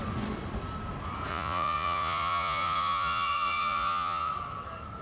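Loaded freight cars rolling past at track level, a steady rumble of wheels on rail, with a steady high-pitched squeal from the cars' wheels that swells in the middle and fades near the end.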